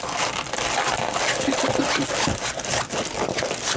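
Clear plastic packaging of a diamond-painting kit crinkling and rustling in irregular crackles as the rolled canvas and papers are pulled out of it.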